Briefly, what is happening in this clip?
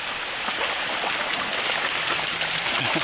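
Shallow stream running steadily over stones, an even rushing noise.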